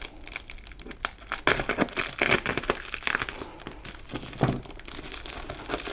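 Plastic wrapping and clear packing tape crinkling and tearing in short, irregular rustles as a taped-up parcel is cut and peeled open by hand.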